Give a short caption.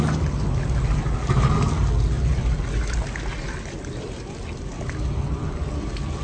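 Water pouring in a steady stream from a forged metal jug, splashing into a muddy puddle on the ground, over a steady low rumble.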